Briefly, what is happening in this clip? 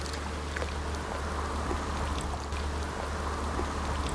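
Small lake waves lapping and trickling against a pebble shore, with a steady low rumble underneath.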